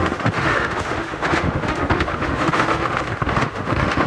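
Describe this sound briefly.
Wind buffeting the microphone of a phone carried on an open moving vehicle, gusty and loud, over the vehicle's road and engine noise.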